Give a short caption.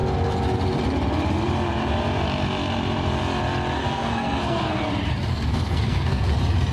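Drag-racing Buick Regal doing a burnout: its engine is held at high revs with the rear tyres spinning.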